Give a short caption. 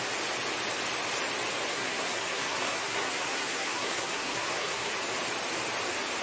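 Heavy downpour: a steady hiss of rain falling on a water-covered paved driveway and garden plants.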